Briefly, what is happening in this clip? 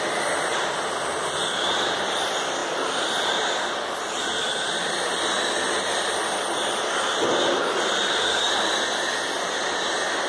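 Electric radio-controlled touring cars racing.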